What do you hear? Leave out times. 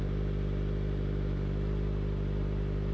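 Kawasaki Ninja ZX-25R's inline-four engine running at one steady, unchanging pitch, with no revving or gear changes.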